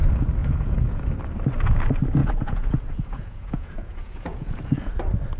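Mountain bike ridden over rough forest dirt track: a low wind rumble on the microphone at first, then from about a second in, irregular knocks and rattles from the bike, several a second, as the tyres hit bumps and roots.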